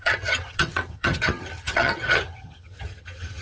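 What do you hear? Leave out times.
Hand ratchet and socket clicking and rubbing in irregular runs as the nut joining the front lower control arm to the steering knuckle is run down.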